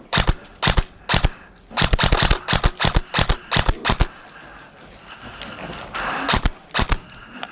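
Airsoft guns firing: a few single shots, then a fast string of shots lasting about two seconds, then two more single shots near the end.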